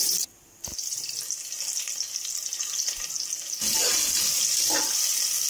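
Sliced onions sizzling in hot oil and ghee in an aluminium pressure cooker. From about three and a half seconds in, a spoon scrapes the pan in repeated strokes as they are stirred.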